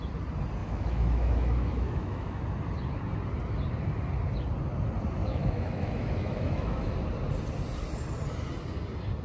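Street traffic noise, with a louder low rumble about a second in and a high hiss near the end.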